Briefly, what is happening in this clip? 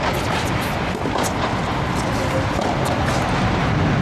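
Tennis balls being struck by rackets and bouncing on an indoor court during a serve and rally: several sharp pops.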